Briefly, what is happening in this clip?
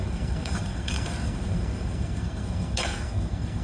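A metal spoon stirring a coconut-milk curry of pumpkin and cowpeas in a stainless steel pot.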